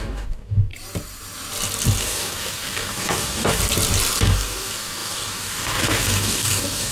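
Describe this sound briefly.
Washing an oven dish in a stainless steel sink: tap water running and sloshing through soapy water while the dish is scrubbed and rinsed. Sharp knocks come now and then as the dish bumps the sink.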